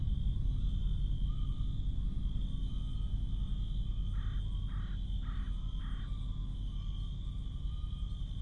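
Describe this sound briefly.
Cicadas buzzing steadily.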